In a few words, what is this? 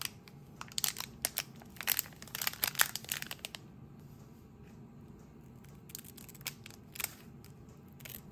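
plastic bag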